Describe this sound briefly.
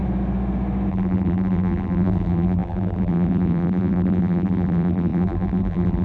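The 49 hp Tier 4 diesel engine of a 2016 Bobcat S530 skid steer loader running steadily as the machine drives.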